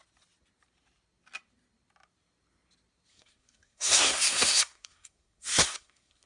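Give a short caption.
Compressed air blasted through a red nozzle straw into a Hoover WindTunnel vacuum's motor, blowing dust out of its vents and rear bearing. The bursts come in about a dozen sharp-edged hisses with pauses between.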